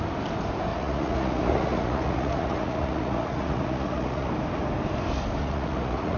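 Steady city background rumble of traffic, with a faint steady hum running through it.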